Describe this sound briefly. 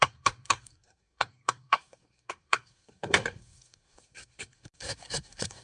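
Woodworking by hand on a log.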